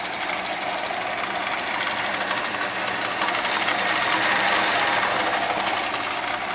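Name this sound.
bandsaw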